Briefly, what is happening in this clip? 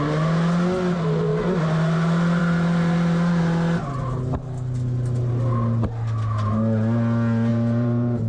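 Drift car's engine heard from inside the cabin, held high and rising and falling as the throttle is worked through the slides, with tyres squealing.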